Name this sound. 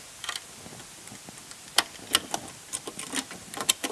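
tabernacle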